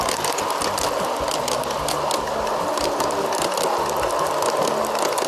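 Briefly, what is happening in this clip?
Garden-railway freight cars rolling past on metal track: a steady rumble of wheels with many sharp clicks as the wheels cross rail joints.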